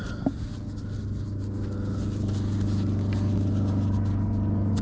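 A steady, low engine drone with a fixed pitch, slowly growing louder, as of an approaching vehicle, with a brief sharp tick about half a second in.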